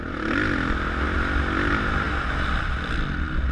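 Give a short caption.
Motocross bike's engine, heard from the rider's helmet camera, revving up and falling off again and again through straights and corners.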